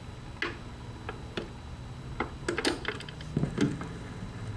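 Automatic record changer running through its change cycle: a series of mechanical clicks and clunks, bunched together past the middle, as the tone arm lifts off its rest and swings in over the record. A low steady hum runs underneath. The changer is working on freshly cleaned and regreased parts.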